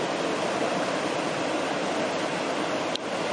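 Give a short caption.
Whitewater rapids of the Soča river, an Alpine mountain river, rushing steadily.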